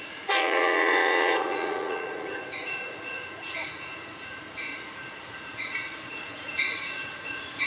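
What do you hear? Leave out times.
Amtrak California bilevel passenger train arriving.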